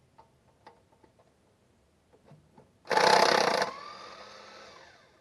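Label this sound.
impact wrench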